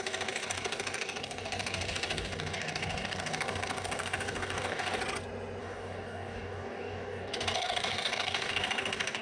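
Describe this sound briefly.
An electric woodworking power tool running with a fast, even buzz.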